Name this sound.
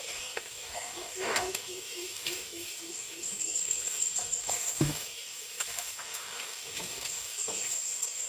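trilling call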